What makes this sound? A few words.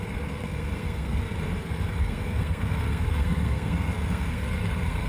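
motorcycle engine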